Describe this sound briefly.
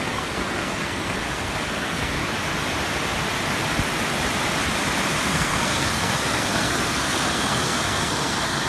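Waterfall in high spring snowmelt flow, rushing water making a steady roar.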